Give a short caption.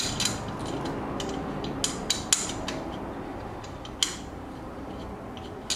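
Irregular sharp metallic clicks and clinks as aftermarket charge pipes and their clamps are worked into place by hand in an engine bay, over a steady background noise that slowly grows quieter.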